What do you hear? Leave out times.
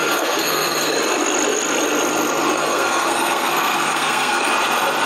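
Electric-motor-driven ginger paste grinding machine running steadily while grinding ginger pieces into fine paste, a constant low hum under even, noisy running.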